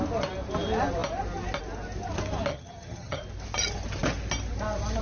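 Large butcher's knife striking a wooden log chopping block as beef is cut: a string of irregular sharp knocks, the loudest about four seconds in.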